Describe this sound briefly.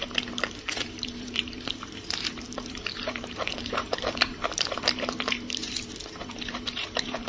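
Baby macaque biting and chewing kernels off a piece of corn on the cob: soft, irregular little crunching clicks.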